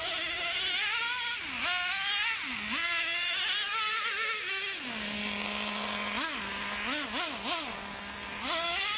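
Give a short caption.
Traxxas T-Maxx 2.5 nitro RC truck's small two-stroke glow engine revving in repeated throttle blips. The pitch rises and falls sharply several times and settles back to a steady idle in between.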